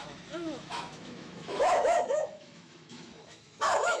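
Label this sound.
dog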